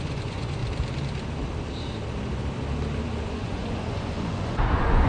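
Steady low rumble of street traffic. It gets louder and fuller about four and a half seconds in.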